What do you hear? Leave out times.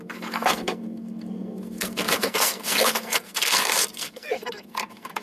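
Rusted sheet-metal body panels of a 1965 VW Beetle being pulled and broken off by hand: irregular crackling, crunching and scraping, with scattered clicks from flakes of rust falling.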